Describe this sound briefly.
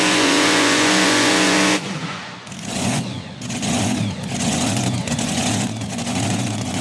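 Supercharged engine of a super modified two-wheel-drive pulling truck at full throttle under load.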